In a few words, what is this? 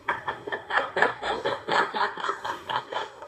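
laughter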